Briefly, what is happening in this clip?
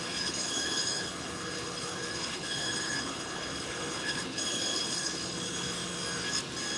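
Table saw running steadily, its blade cutting a shallow groove along a half-inch-thick board.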